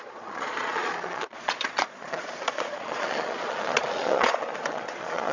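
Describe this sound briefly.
Skateboard wheels rolling on smooth concrete, a continuous gritty rumble, cut by sharp clacks of boards popping and landing.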